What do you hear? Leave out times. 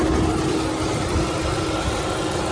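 Saab B235R 2.3-litre turbocharged four-cylinder engine running at idle, steady throughout.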